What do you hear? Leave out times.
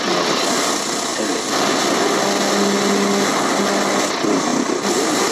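Shortwave static and hiss from a Tecsun PL-880 receiver's speaker as it is tuned across the 49-metre band.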